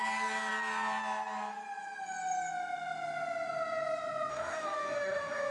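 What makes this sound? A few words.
fire engine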